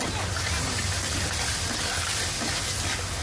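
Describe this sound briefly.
Food sizzling as it is stir-fried in a wok, with a metal spatula scraping and clinking against the pan many times, over a steady low hum.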